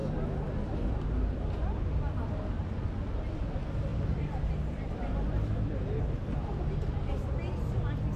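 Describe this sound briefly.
Busy city street ambience: indistinct chatter of passers-by over a steady low traffic rumble.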